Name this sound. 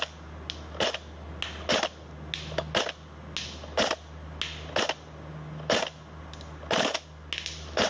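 airsoft gun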